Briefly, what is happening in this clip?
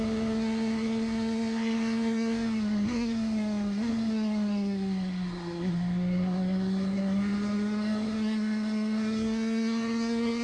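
Formula 3 single-seater engine heard from the cockpit under racing load.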